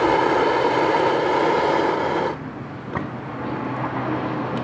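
Outdoor propane turkey-fryer burner running with a steady rush of burning gas, then shut off so that it cuts out suddenly a little under halfway through. A faint single click follows shortly after, over a low steady hum.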